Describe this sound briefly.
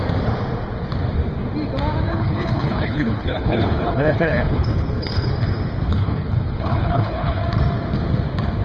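Basketball game in a gym: the ball bouncing on the hardwood floor amid players' calls, echoing in the hall.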